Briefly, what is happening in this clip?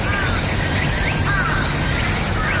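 Insects calling: a steady high-pitched drone and a fast, regular cricket-like pulsing, over many short falling chirps that repeat irregularly throughout.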